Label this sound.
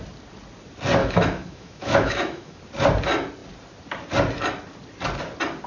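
knife chopping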